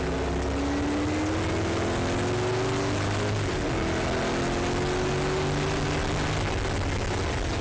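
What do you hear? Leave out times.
A TVR Griffith race car's Ford V8, heard from inside the cockpit, running hard at racing speed. The pitch climbs under acceleration and drops at each gear change, several times over, above a steady rush of wind and road noise.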